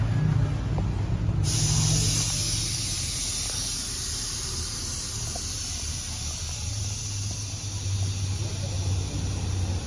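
Freon hissing through a car AC manifold gauge set and its hoses as a valve is opened, starting suddenly about one and a half seconds in and then holding steady, over a low steady hum.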